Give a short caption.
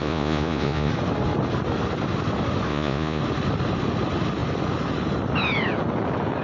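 Steady rush of wind on the microphone with a vehicle running underneath, heard while riding along a road.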